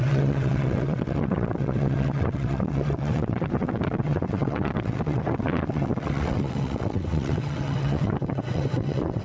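Motorcycle engine running steadily while riding, with wind buffeting the microphone and scattered sharp knocks and rattles from the bike jolting over uneven brick paving.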